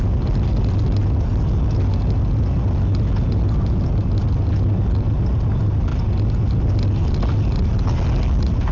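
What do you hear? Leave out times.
Loud, steady low rumble inside a moving Kia Rio: road and wind noise.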